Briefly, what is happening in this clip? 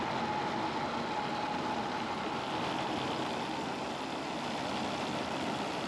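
Silage baling machine running with a steady mechanical hum while chopped silage is shovelled onto its feed conveyor.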